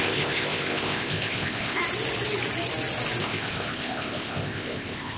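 Water splashing steadily down an indoor artificial rock waterfall, with faint chatter of voices in the background.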